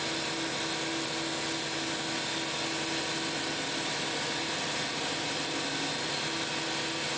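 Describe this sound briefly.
DMS 5-axis CNC router running steadily as it cuts in 5-axis mode: a constant machine whine and hum, with a strong low tone that pulses slightly.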